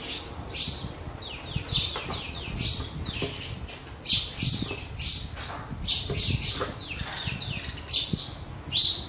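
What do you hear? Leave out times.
House sparrows chirping over and over.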